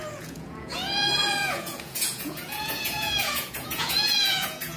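House cats meowing to be fed: three long meows one after another, each rising and then falling in pitch.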